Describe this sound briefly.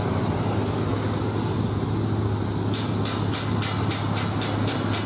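Diesel engine of a loaded Mitsubishi Fuso Fighter FM 517 truck-and-trailer running hard as it climbs a grade, its low drone growing louder as it draws near and passes close.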